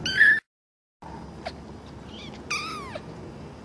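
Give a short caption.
Kittens about three weeks old mewing, with about a dozen short, high-pitched mews, each rising and falling.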